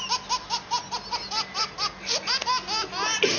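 A person laughing in a quick run of short, high 'ha' pulses, about five a second, for a couple of seconds, with a few more laughs near the end.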